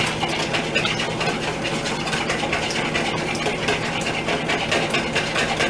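Wire whisk beating eggs in a bowl: a fast run of light clicks and scrapes as the whisk hits the bowl while melted butter is drizzled in to temper the eggs.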